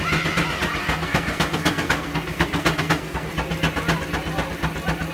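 Steam traction engine running under steam and driving a belt-powered sawmill: a steady mechanical hum with quick, regular beats.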